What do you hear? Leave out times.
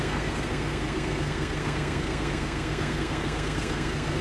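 Cummins LT10 six-cylinder diesel engine of a 1993 Leyland Olympian double-decker bus, heard from inside the passenger saloon, running steadily at one unchanging engine speed.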